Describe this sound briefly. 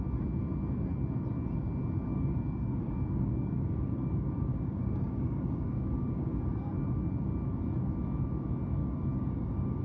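Cabin noise of a Boeing 737 MAX 8 in flight, heard inside the cabin at a window seat beside its CFM LEAP-1B engine: a steady, loud rumble of engine and airflow.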